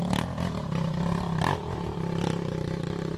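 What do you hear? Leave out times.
Honda sport quads' single-cylinder four-stroke engines revving and pulling on a rough trail, with rapid, uneven throttle pulses.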